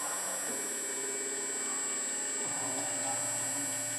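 Metal CNC router's spindle running with a steady high whine while machining a brass part under coolant. Its lower hum shifts pitch twice, about a second in and again past halfway.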